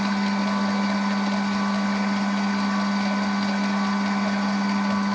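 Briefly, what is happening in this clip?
Small metal lathe running with its three-jaw chuck spinning: a steady hum with one strong low tone and fainter higher tones above it.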